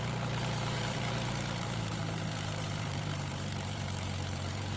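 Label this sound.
aero engine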